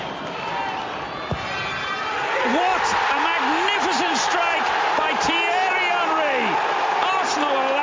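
Football stadium crowd murmuring, then a single sharp thump about one and a half seconds in as a free kick is struck. About a second later the crowd breaks into a loud, sustained roar of cheering, shouting and whistling as the ball goes in for a goal.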